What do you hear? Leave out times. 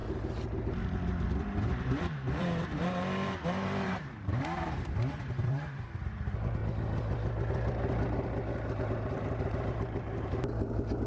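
Arctic Cat ZR 800 snowmobile's two-stroke engine running at a steady idle.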